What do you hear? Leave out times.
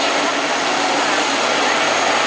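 The Burgh Island sea tractor, said to have a Fordson engine, running steadily as it drives through shallow sea water, under a steady rushing noise.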